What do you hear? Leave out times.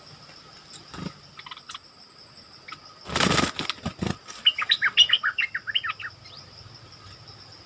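Stripe-throated bulbuls giving quick bursts of sharp chirps.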